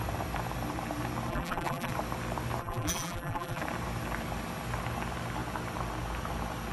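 Milky mixture bubbling in a nonstick wok on the heat: a steady stream of small irregular pops over a low hum.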